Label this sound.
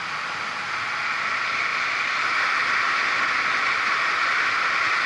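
wind noise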